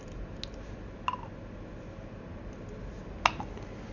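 A few faint, scattered clicks and light taps from small fly-tying tools and materials being handled at the vise, with a soft knock near the end.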